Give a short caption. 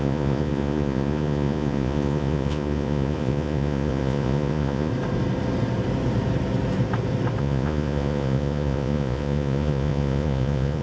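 Cabin noise in a McDonnell Douglas DC-9-51 climbing out after takeoff, its rear-mounted Pratt & Whitney JT8D turbofans at climb power. A steady, even drone with a couple of held humming tones over a low rumble.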